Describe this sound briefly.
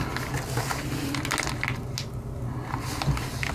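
Small metal parts and tools being handled on a workbench: scattered clicks, clinks and knocks, some sharp and loud, over a low steady hum.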